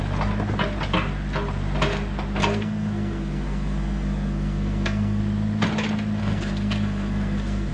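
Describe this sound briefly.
Bobcat E32 mini excavator's diesel engine running steadily, its note growing louder in stretches as the arm and bucket work, with the bucket knocking and scraping against stones in a rubble pile several times.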